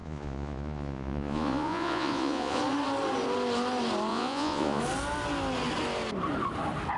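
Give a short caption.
Lamborghini Huracán drift car's V10 engine revving, its pitch rising and falling again and again, over tyre skid noise.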